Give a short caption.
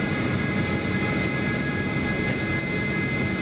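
Boeing 767 cabin noise while taxiing: the jet engines' steady rumble and whine at low thrust.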